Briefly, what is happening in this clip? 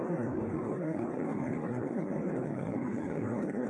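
Boeing 737-800's CFM56-7B turbofan engines at climb power, heard inside the cabin over the wing during the initial climb after takeoff: a steady, loud rushing noise with faint steady tones above it.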